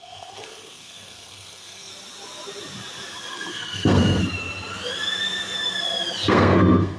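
Cordless drill-driver whining as it drives screws into a door lock's faceplate, the motor's pitch dipping under load, with two short loud rattles about three and a half and six seconds in.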